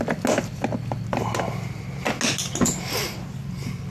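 Irregular clicks and knocks of tools and hard plastic heater-box parts being handled and fastened, over a steady low hum.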